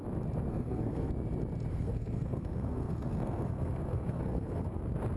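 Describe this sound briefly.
Wind rushing over a camera microphone on a moving motorcycle: a steady, loud low rumble, with the motorcycle running and road noise beneath it.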